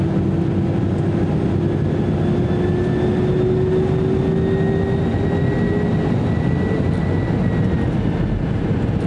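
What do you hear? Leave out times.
Jet airliner engines heard from inside the cabin, spooling up for the takeoff roll.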